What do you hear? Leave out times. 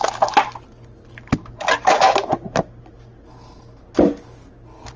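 Plastic shrink-wrap and a foil trading-card pack being torn and crinkled by hand, in short bursts with pauses between them.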